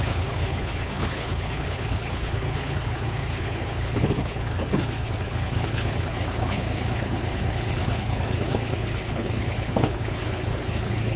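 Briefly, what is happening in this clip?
An engine idling steadily, with occasional short metallic clicks and knocks.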